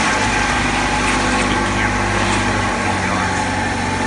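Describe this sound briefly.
Fiat 124 Spider Abarth's turbocharged 1.4-litre four-cylinder idling after a cold start, its note swelling and easing a few times.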